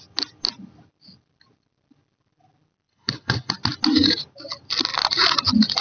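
Candy wrapper of a chocolate lollipop crinkling and tearing as it is peeled open by hand. A few sharp crinkles come near the start, then after a pause a dense run of crackling from about halfway through.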